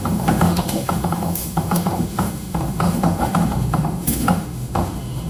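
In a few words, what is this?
spoon stirring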